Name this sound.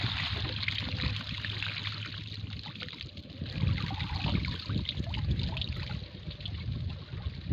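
water splashing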